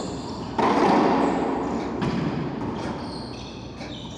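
Racquetball rally in an enclosed court. A loud crack of the ball struck hard comes about a second in and rings on through the court, then two lighter ball strikes, with short high sneaker squeaks on the hardwood floor.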